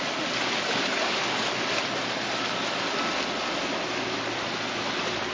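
Motorboat's outboard engine running with a low steady hum as the boat passes close by, over a steady rush of moving water.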